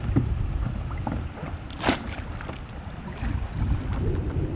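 Wind buffeting the microphone with a low rumble, and water sloshing around a person wading beside a paddleboard, with one short splash about two seconds in.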